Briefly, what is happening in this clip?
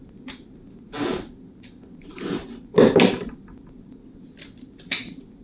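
Handling noises from a dye-soaked tie-dye fabric bundle being untied: scattered rustles and small clicks.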